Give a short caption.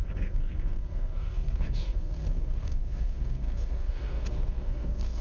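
Inside a moving car: a loud, steady low rumble of engine and tyre noise as the car is driven slowly along streets.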